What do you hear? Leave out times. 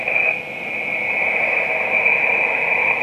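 Amateur radio transceiver receiving on the 12-metre band in upper sideband, between transmissions: a steady hiss of band noise and static with a continuous high whistle over it, and faint garbled flickers of other signals.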